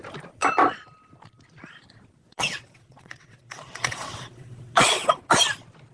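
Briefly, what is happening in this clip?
Close-miked eating sounds: spicy mala rosé tteokbokki being slurped and chewed in a run of short, wet bursts, with a cough from the heat of the sauce.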